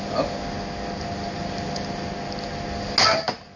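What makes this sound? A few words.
sword cut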